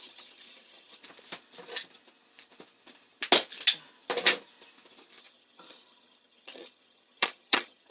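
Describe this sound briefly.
Hand-squeeze staple gun firing staples through vinyl upholstery into a four-wheeler seat's plastic base.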